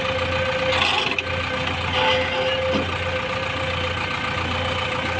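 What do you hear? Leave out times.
L&T Komatsu PC200 hydraulic excavator's six-cylinder diesel engine running steadily while the machine digs, with a steady whine over the engine note and a few short knocks from the digging.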